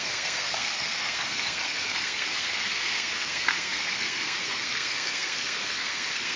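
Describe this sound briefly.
Waterfall pouring steadily into a pool, a continuous rush of falling water.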